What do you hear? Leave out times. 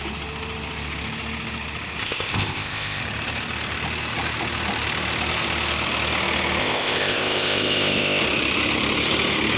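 Diesel engines of a hydraulic excavator and a farm tractor running steadily as the excavator loads sand into the tractor's trolley.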